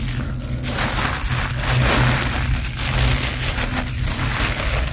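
A hand rummaging through damp, crumbly vermicompost bedding: irregular soft rustling and crackling of the compost being turned over, over a faint steady low hum.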